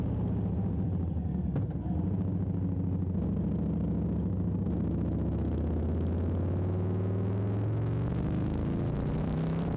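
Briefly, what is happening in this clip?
Harley-Davidson FXBB Street Bob's Milwaukee-Eight 107 V-twin under way through a Jekill&Hyde valve exhaust, its revs rising and falling repeatedly through gear changes and throttle shifts.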